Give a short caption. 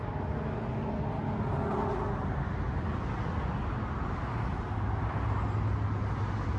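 Freeway traffic.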